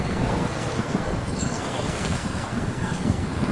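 Steady wind noise on the microphone, with a faint, brief high chirp about halfway through.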